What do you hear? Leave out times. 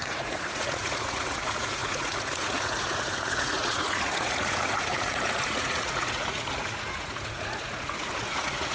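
Steady rush of running water churning and splashing in a sea turtle pool.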